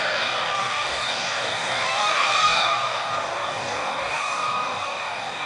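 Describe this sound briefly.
Turbine-powered EC135 scale model helicopter in flight: the steady high whine of its model turbine engine over the rotor noise.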